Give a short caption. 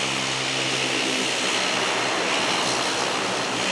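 Bombardier Q400's Pratt & Whitney PW150A turboprop engines running at taxi power: a propeller drone with a steady high-pitched turbine whine.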